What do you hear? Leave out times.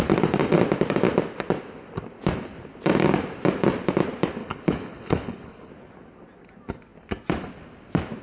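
Aerial fireworks display: rapid volleys of shell bursts and bangs in dense clusters.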